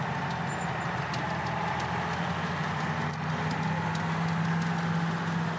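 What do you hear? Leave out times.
Vintage International Harvester trucks driving past one after another, their engines running steadily.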